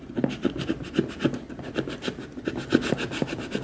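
Open scissor blade worked along the edge of a cardboard box, cutting through packing tape: a quick series of scraping strokes, about four a second.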